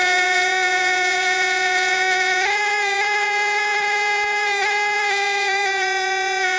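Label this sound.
electric motor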